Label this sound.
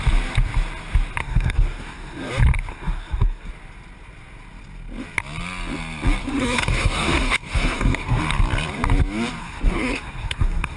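dirt bike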